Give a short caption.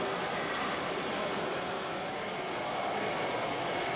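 A large fan or blower running, a loud steady noise with faint humming tones.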